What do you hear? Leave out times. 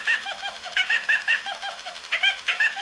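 Tickle Me Elmo plush toy laughing in rapid, high-pitched, evenly repeated 'ha-ha-ha' runs.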